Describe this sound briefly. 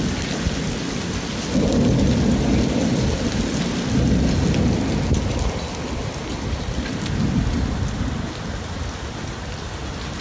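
A rain and hail storm pelting down in a steady hiss.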